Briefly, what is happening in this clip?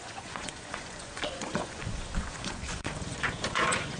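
Raw chicken wings being turned and pressed in a metal basin of flour: soft rustling and scattered light taps.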